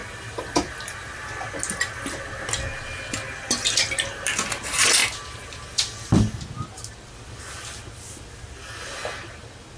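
Watercolour brush working wet paint on paper: small wet squishes and scattered light taps. A brief swish comes about five seconds in and a dull knock about a second later.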